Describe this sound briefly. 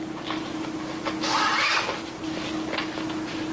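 Bungee cord being drawn through the nylon tabs of a BCD wing's air cell.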